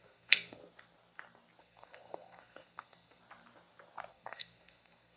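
Close-up mouth sounds of someone eating whole steamed potatoes: soft, wet chewing with scattered lip smacks and tongue clicks, and one much louder sharp smack about half a second in.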